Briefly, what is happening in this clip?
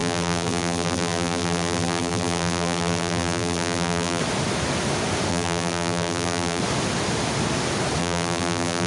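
Water overflowing a dam and pouring over its spillway, a steady, even rush of falling water.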